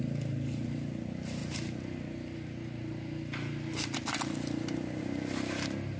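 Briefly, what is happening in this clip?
Rustling and scraping in dry leaf litter and against wood as a person moves around and handles a freshly cut log, with a few sharp knocks.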